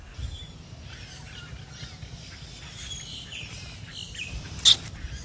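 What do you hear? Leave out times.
Birds calling.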